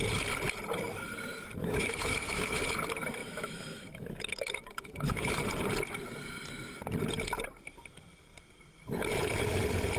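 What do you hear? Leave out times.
Scuba regulator heard underwater.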